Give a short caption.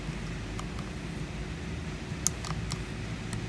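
Soft, scattered clicks of a thumb pressing the buttons and control wheel on the back of a Sony NEX-3 mirrorless camera.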